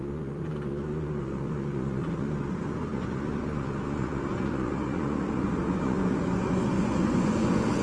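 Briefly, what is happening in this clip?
Sentry 7V8 outdoor warning siren sounding a steady tone, slowly swelling and fading in loudness as its horned head rotates. The uploader thinks it is run on a sharply raised voltage.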